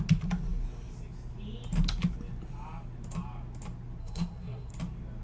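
Computer keyboard tapped in a few short clusters of keystrokes, loudest right at the start and again about two seconds in, over a low steady hum.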